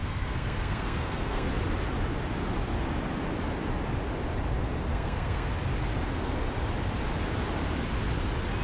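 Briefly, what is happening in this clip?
Steady wash of ocean surf breaking on a beach, with wind noise on the microphone.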